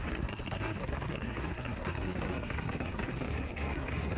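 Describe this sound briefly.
Motorcycle engine running steadily under way, mixed with wind noise on the microphone and the rumble of tyres on a cobblestone road.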